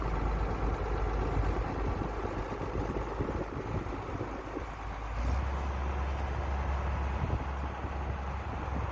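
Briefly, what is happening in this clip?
Diesel tractor engine running steadily during sugar beet harvesting.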